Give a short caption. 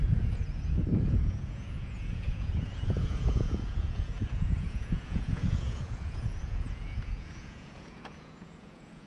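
Electric RC touring cars' motors whining as they lap the track, the pitch rising and falling as they speed up, brake and pass.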